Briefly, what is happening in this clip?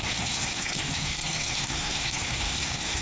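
Steady outdoor background hiss with a bright high-pitched band and scattered faint clicks throughout.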